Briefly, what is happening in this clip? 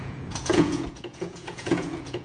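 Semi-automatic ultrasonic mask earloop welding machine cycling.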